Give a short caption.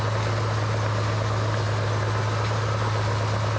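Small crawler bulldozer's diesel engine running, heard from the operator's seat as the machine pushes snow: a loud, even drone with a strong low hum that holds steady throughout.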